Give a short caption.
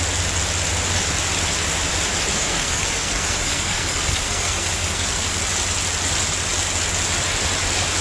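Heavy rain pouring down on a garden, patio paving and a roof, a steady dense hiss.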